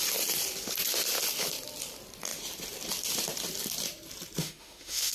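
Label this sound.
plastic wrap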